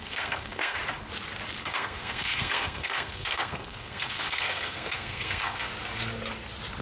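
Irregular rustling and crackling from handling gear: a protective suit's fabric, a cloth bag and an aluminium ladder being moved about, with a dozen or so sharp crackles.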